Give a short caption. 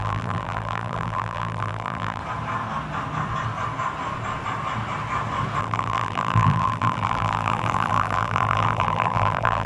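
Electric model railway trains running on the layout: a steady whirr of small motors and a rattle of wheels on the rails.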